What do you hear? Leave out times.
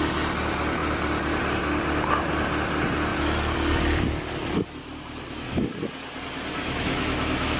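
Morris 8 Series 1's four-cylinder side-valve engine idling steadily.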